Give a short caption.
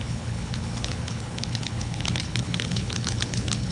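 Pet rat chewing dry food close to the microphone.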